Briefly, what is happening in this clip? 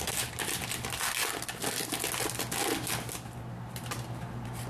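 Trading card pack wrappers crinkling and tearing as packs are opened, with cards handled and shuffled by hand: irregular rustling and crackling with scattered sharp clicks. A steady low hum runs underneath.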